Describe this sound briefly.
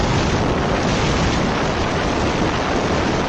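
Steady rushing wind and road noise on a roof-mounted camera of a vehicle driving at speed, wind buffeting the microphone.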